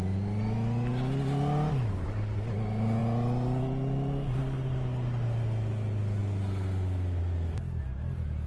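Honda CBR650 inline-four motorcycle engine and exhaust accelerating under throttle. The revs climb, drop sharply about one and a half seconds in, then climb again; after that they fall slowly as the throttle closes and settle to an idle near the end. The engine is loud throughout.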